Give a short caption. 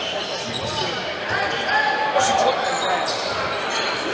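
Basketball being dribbled on a hardwood court in a sports hall, faint bounces over the hall's murmur of distant voices.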